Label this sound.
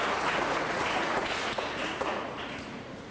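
applause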